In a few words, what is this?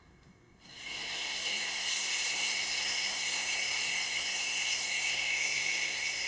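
exhale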